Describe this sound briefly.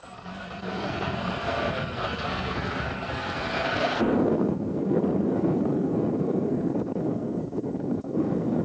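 Steady rumble of a moving road vehicle, engine and road noise with wind on the microphone.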